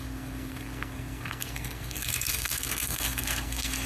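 Thin plastic sheets of nail-art transfer foil crinkling as they are handled, starting about two seconds in after a quiet start.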